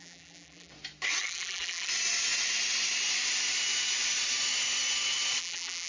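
Vintage corded electric drill switched on a little over half a second in, its motor spinning up and then running steadily at speed with no load.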